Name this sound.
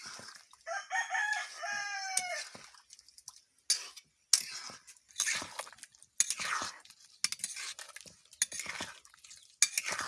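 rooster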